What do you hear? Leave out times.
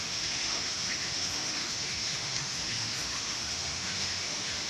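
Hailstorm: hail and heavy rain pelting the ground in a dense, steady hiss.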